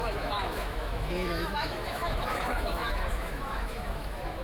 Zhongzheng, Keelung - Intersection
A group of people gathered in front of the temple, Traditional temple festivals, Sony PCM D50 + Soundman OKM II
基隆市 (Keelung City), 中華民國, June 2012